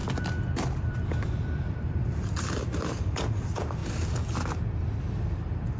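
Station ambience on a light-rail platform: a steady low rumble with a scattering of clicks and knocks, the loudest about two and a half seconds in.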